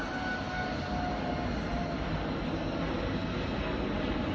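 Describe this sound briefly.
Jet engines of a twin-engine airliner at takeoff power: a steady loud roar with a deep rumble as the aircraft rolls, lifts off and climbs.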